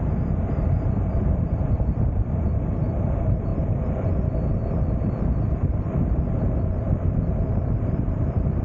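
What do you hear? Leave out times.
Steady riding noise of a Honda NC750X motorcycle cruising at an even pace: wind rushing over the microphone mixed with engine and tyre noise, with no changes in speed or gear.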